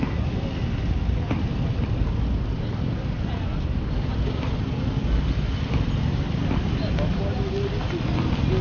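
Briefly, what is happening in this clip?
Busy city street ambience: steady traffic noise with voices of passers-by talking.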